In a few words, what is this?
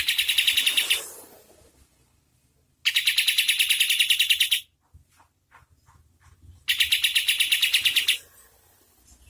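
bulbul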